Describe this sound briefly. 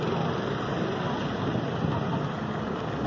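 Street traffic.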